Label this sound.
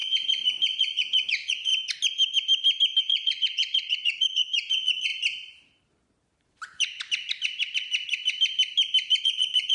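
cockatiel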